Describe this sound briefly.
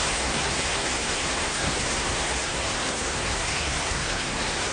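Steady, dense rush of floodwater streaming down a flooded street in a heavy storm, a hissing wash of water.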